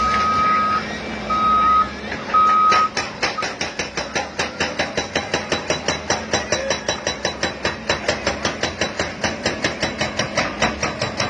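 Heavy machinery's reversing alarm beeping three times, followed by a diesel engine running with a fast, regular clatter of about five ticks a second.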